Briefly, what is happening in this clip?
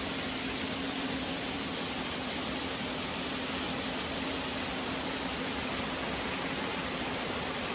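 Waterfall rushing steadily, with a faint steady hum underneath.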